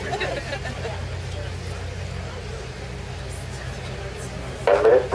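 A steady low hum, with faint crowd chatter over it, at a launch-viewing site during a space shuttle countdown.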